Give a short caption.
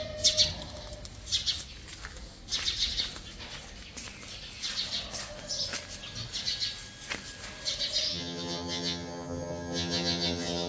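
Rapid high-pitched chirps and squeaks repeating throughout.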